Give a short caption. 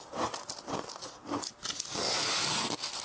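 Close-miked biting and crunching of mouthfuls of fluffy freezer frost: a dense, unbroken run of crisp crunches.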